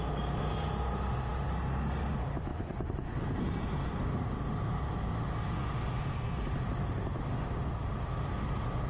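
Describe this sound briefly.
Motorcycle engine running steadily while riding, with wind and road noise and the sound of surrounding city traffic.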